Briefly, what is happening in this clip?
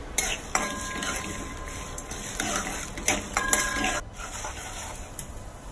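A spatula stirring and scraping mustard seeds, lentils and dried red chillies frying in oil in a coated kadai, with clicks of the spatula against the pan.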